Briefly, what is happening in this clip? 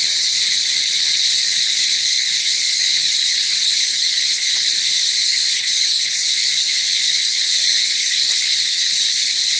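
Steady, high-pitched chorus of insects buzzing without a break.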